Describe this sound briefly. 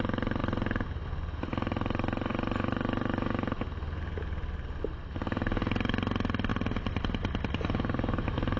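ATV engine running under throttle, close up, with several brief drops in the note where the throttle is let off or a gear is shifted before it pulls again.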